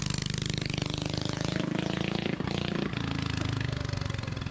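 Go-kart's small single-cylinder Predator engine running as the kart drives off, growing quieter over the second half as it moves away.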